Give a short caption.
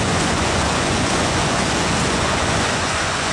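MTR engineering train running through an underground station platform behind the screen doors: a steady, loud wash of noise with small swells.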